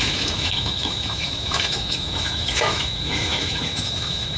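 A faint, steady, high-pitched insect trill, like a cricket, runs throughout. Two short clicks from eating come over it, one about three seconds in and one near the end.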